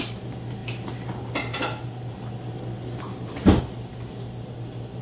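A few light clicks and clinks, then one sharp knock a little under three and a half seconds in: hard objects knocking about as a Yorkshire terrier plays near its toy ball and feeding bowls.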